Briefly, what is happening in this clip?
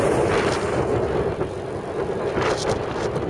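A Boeing 777-300's twin jet engines at takeoff power during the takeoff roll, heard as a steady, continuous jet noise across the airfield. Gusts of wind buffet the microphone.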